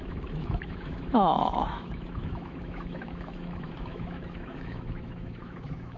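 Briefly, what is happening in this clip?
Water trickling and dripping around a paddled canoe.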